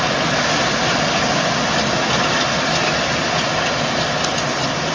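Four GE diesel-electric locomotives running light and moving away down the track: a faint, steady engine and rail sound.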